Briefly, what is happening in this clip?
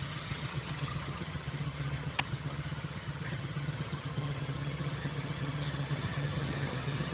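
A small engine running steadily.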